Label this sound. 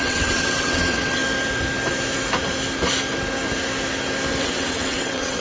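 vacuum cleaner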